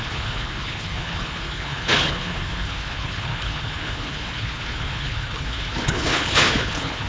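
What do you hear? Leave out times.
A Veto Pro Pac MB2 tool bag being handled.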